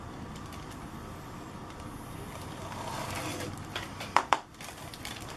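Plastic kit bag holding a model sprue being handled and opened, with rustling and crinkling. Two sharp clicks come close together a little past halfway.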